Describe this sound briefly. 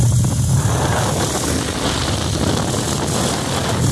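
Motorcycle riding along at road speed.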